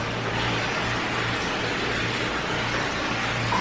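Hot-spring water pouring steadily from a stone spout into a tiled bath, making an even splashing rush.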